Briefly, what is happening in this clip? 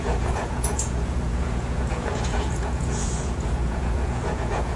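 A Saint Bernard panting steadily.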